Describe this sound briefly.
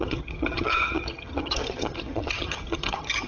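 Close-miked wet chewing of boiled sea snail meat.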